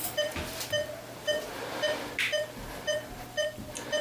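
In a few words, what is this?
patient monitor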